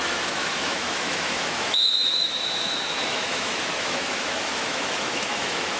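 Steady wash of water splashing from many swimmers, with one referee's whistle blast about two seconds in, a single steady high tone held for just over a second.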